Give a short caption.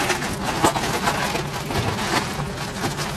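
Plastic bubble wrap being handled and pulled off a parcel.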